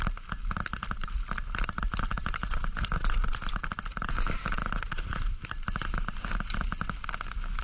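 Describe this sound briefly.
Mountain bike ridden over a rough dirt trail: a constant rattle of small knocks and jolts from the bike and its mounted camera, over a steady low rumble.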